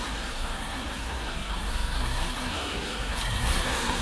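Mercedes-Benz prototype truck moving slowly, a low steady rumble with a faint hiss above it, growing a little louder in the second half.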